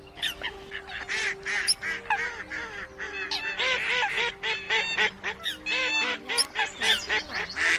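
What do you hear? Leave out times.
A dense chorus of waterfowl calls from a bird-trapping lure track mixing Eurasian coot, wild duck, teal and lesser whistling duck: many short calls overlapping without a break. Some steady low held tones run beneath.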